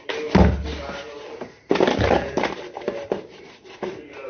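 Plastic toys being handled and knocked about: a sharp knock about half a second in, then a burst of clatter and rustling near the middle.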